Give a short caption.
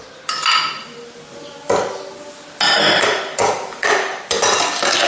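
Metal spoon knocking and scraping against ceramic bowls while egg yolks are spooned into a mixing bowl. The clinks are sharp and irregular and each rings briefly.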